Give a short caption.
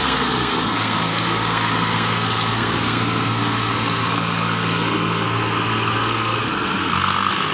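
Massey Ferguson 240 tractor's diesel engine working as it tows a trolley fully loaded with soil.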